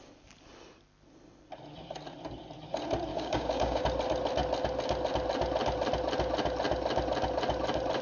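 Domestic sewing machine with a free motion foot, feed dogs dropped for free motion quilting, starting to stitch about one and a half seconds in, picking up speed, then running steadily with a rapid, even needle rhythm.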